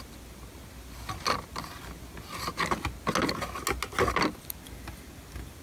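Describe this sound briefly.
Small plastic Lego pieces clicking and scraping as a hand handles a custom rocket launcher against a clone trooper minifigure.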